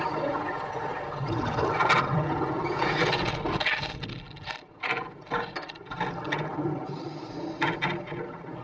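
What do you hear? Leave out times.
Underwater water noise and bubbling picked up by a submerged camera, with scattered clicks and knocks.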